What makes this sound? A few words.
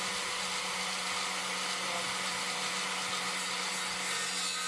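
power saw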